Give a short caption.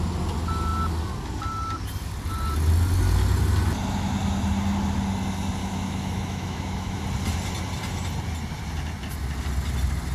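Heavy diesel dump truck engine running and revving up in places.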